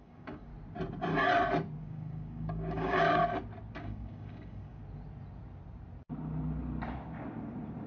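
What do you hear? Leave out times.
Large hand file rasping across a small steel file clamped in a bench vise, about eight separate strokes in uneven groups. The old file is being shaped into a knife blank.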